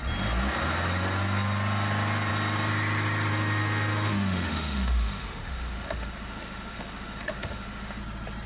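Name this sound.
car engine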